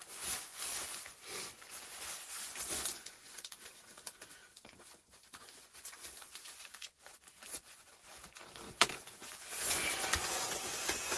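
Nylon fabric rustling and crinkling as a large yellow bag is handled and shaken out over a bivvy bag. One sharp tap about two-thirds of the way through, and the rustling grows louder and busier near the end.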